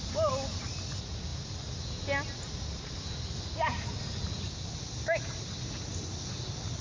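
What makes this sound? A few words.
woman's voice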